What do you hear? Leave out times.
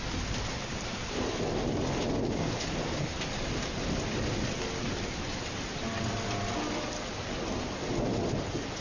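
Steady rain falling.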